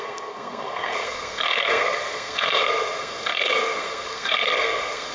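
Fallow buck groaning, the rutting call of the buck: five short groans about a second apart, starting about one and a half seconds in.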